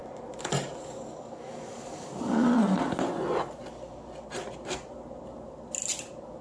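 A utility knife slitting the packing tape along the seam of a cardboard box: one longer scratchy cut a little over two seconds in, among short taps and scrapes of the blade and box.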